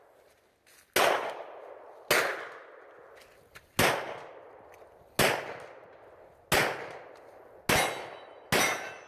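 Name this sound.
gunshot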